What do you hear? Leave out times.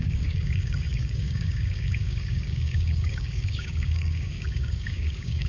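Wind buffeting the microphone outdoors: a steady low rumble that swells and fades unevenly.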